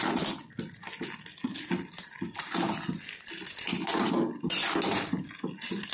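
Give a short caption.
Metal spoon scraping and knocking against a metal pan, in irregular clatters, while minced chicken and peas are stirred and sautéed in masala.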